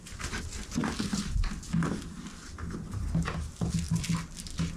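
Scattered soft knocks, taps and rustles, about a dozen spread over a few seconds, as toy mice are gathered up by hand off a hardwood floor while the phone is handled.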